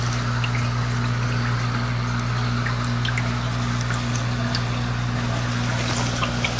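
Aquarium tank heard from underwater: rising streams of air bubbles trickling and popping in small scattered ticks over a steady low electrical hum.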